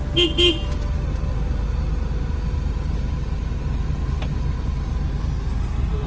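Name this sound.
car horn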